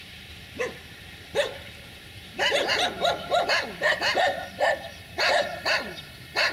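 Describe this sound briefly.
A dog barking.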